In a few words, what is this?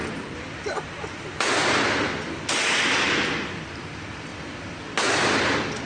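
gunshot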